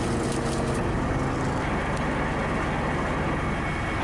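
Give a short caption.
Tow truck's engine running steadily as the truck backs its wheel-lift in under the old truck's front bumper, with the engine note shifting a few times.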